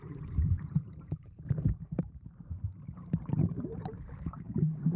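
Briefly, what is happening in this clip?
Underwater sound picked up by a submerged camera: a muffled, surging low rumble of water moving around it, with scattered small clicks and crackles.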